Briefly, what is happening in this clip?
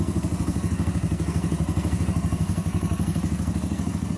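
Mutt Fat Sabbath's air-cooled single-cylinder engine idling steadily.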